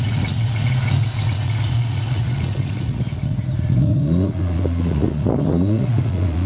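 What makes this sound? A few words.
rotary engine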